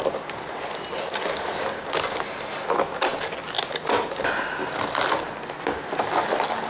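Scissors snipping at the tape on a cardboard toy package, with crinkling of the packaging and scattered sharp clicks, the loudest snap about four seconds in.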